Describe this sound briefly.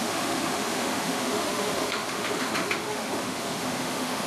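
Steady kitchen hiss of cooking.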